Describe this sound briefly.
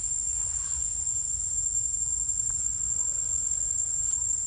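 Steady high-pitched drone of insects.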